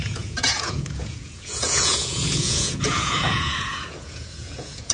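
Spiced meat frying in oil in a steel karahi while being stirred with a metal spatula: a burst of sizzling hiss about two seconds in, lasting about a second, then a fainter sizzle, with a few light spatula clicks.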